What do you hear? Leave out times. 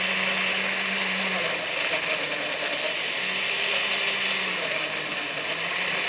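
Countertop blender running at full speed, pureeing cooked arracacha and milk into a smooth liquid. It switches on at once and whirs steadily, its motor pitch wavering slightly.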